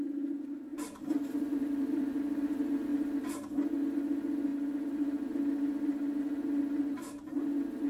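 Steady, loud whine from the electric scooter's spinning rear wheel and disc brake, broken by short clicks three or four times and stopping suddenly at the end. The whine comes while the rear brake is being adjusted because it had been rubbing and squealing.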